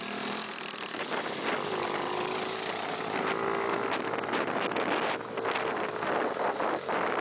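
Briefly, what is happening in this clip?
A small engine running while riding over a rough dirt track, with scattered knocks and rattles from the bumps.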